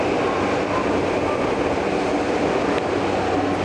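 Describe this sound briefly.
Steady, unbroken rumble and hiss of a subway train at an underground platform.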